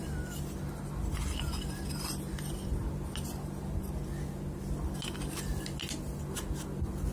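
Light clicks and taps of walnut handle blanks and a thin metal plate being handled and knocked together, the sharpest cluster about five and a half seconds in, over a faint steady hum.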